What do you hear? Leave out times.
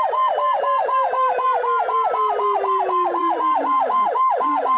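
Two vintage police sirens sounding together.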